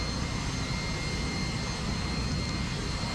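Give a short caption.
Lifted Ford Super Duty pickup's engine running steadily as the truck creeps forward, a constant low rumble with a thin high whine running through it.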